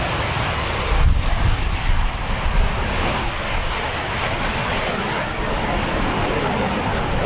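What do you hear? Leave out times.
Canadair CT-114 Tutor's single J85 turbojet at takeoff power during the takeoff roll.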